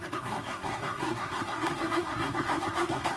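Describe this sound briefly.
Metal spoon scraping rapidly and repeatedly against a fine-mesh metal sieve, pressing blended juice pulp through the strainer.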